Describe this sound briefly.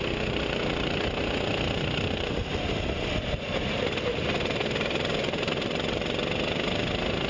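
Kart engine running hard under racing load, its pitch repeatedly rising as it accelerates and falling as the driver slows for corners.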